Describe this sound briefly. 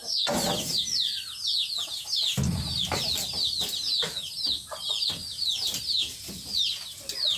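Chickens.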